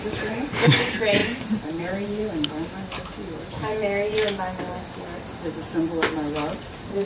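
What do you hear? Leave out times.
A steady, high-pitched chorus of insects chirping under faint, quiet speech.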